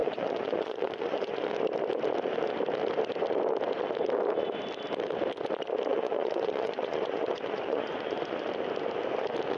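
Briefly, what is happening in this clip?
Bicycle rolling on wet pavement: a steady hiss of tyres on the wet road, dotted with small rattles and clicks.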